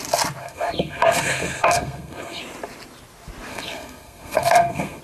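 Kitchen knife chopping iceberg lettuce on a cutting board: sharp, irregular knocks of the blade striking the board, a few in quick succession, with a quieter stretch in the middle.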